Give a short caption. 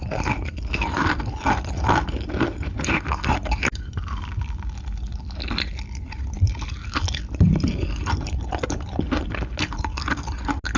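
Close-miked chewing of kohakutou, Japanese crystal jelly candy: its sugar-crystal crust cracks and crunches over the soft agar jelly inside, in a steady run of crisp crackles.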